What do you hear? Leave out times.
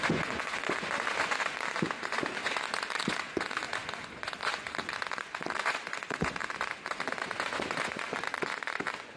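Many fireworks going off at once, a dense run of pops and bangs over a constant crackle.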